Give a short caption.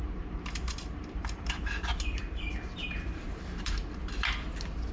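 Scattered small metal clicks and taps of pliers and a screwdriver working the wire terminals in a pump motor's terminal box, over a steady low rumble. A few brief bird chirps now and then.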